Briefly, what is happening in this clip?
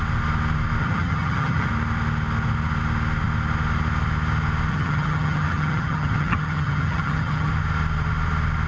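Luscombe light aircraft's piston engine and propeller running at a steady speed in flight, heard close to the propeller as one even, unbroken drone.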